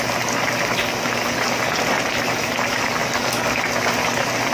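Seafood broth bubbling steadily in a large metal pan on the stove, a continuous fine crackle of popping bubbles, with a faint steady hum underneath.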